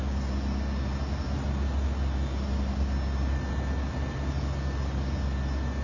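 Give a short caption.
Four turboprop engines and propellers of a NOAA WP-3D Orion hurricane-hunter droning steadily, heard inside the cockpit, with a thin steady high whine over the low drone.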